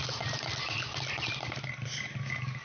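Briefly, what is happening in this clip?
Metal utensil beating eggs in a glass bowl.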